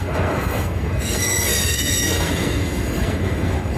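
Loaded freight train of ex-Soo Line and Canadian Pacific covered hopper cars rolling past, a steady rumble of wheels on rail. About a second in, the wheels give a high-pitched squeal that lasts about a second.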